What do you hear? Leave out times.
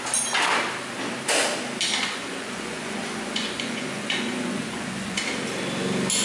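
Sharp metallic clicks and taps, about nine spread irregularly, as hardware is handled and fitted against a Vinawind ceiling fan's motor housing while a blade is attached.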